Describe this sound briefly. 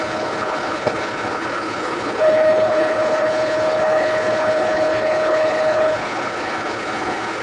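Stepper motors of an xTool D1 laser engraver whining as the laser head travels the long sides of a large square frame.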